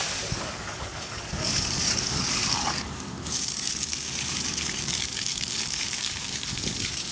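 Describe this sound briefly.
Water gushing out of the open end of a geothermal loop flush hose in a high-pressure spray, a steady hiss.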